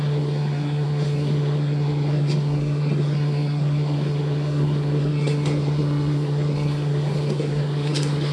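Steady low hum with a constant tone and an even hiss, with a few faint ticks and rustles of trading cards being handled and flipped.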